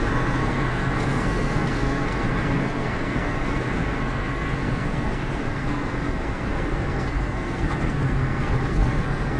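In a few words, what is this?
car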